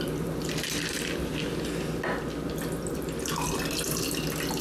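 A shaken cocktail poured from a metal cocktail shaker into a glass over large ice cubes: a thin trickling and dripping stream, with one sharp click about two seconds in.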